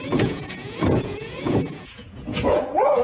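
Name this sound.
dog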